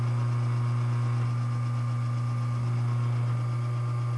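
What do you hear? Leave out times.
Rocket R60V espresso machine's pump humming steadily while an espresso shot is extracted at the nine-bar stage of a pressure-profiled shot.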